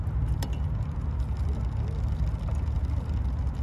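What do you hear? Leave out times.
Bicycle chain running over an 11-speed 11–46t cassette through a 10-speed Shimano ZEE rear derailleur, with a steady fine ticking and a few sharper clicks as it shifts across the cogs. A low rumble runs underneath.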